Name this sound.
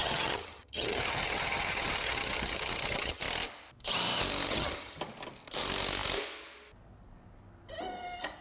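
impact wrench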